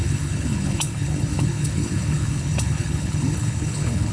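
A steady low rumble of a running engine, with two sharp clicks, about a second in and nearly three seconds in.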